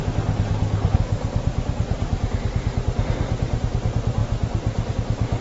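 Motorcycle engine idling with a faint, steady low pulsing at about six or seven beats a second.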